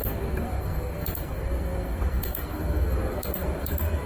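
Computer mouse button clicking in quick pairs, about four pairs spread over the few seconds, over a low steady hum.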